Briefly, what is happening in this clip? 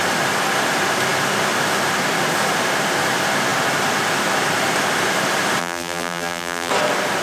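Kern CNC mill spindle whining steadily at 42,000 RPM during its warm-up cycle, a high hum like an angry bumblebee.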